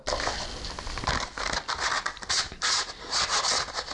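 Packaging crinkling and rustling in quick irregular bursts as it is handled, with a cooling fan being taken out of its wrapping.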